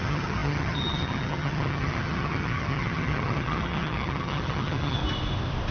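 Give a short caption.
Busy mixed city traffic of buses, motorcycles and auto-rickshaws: a steady low rumble of engines and tyres. Short vehicle horn toots sound again and again through it.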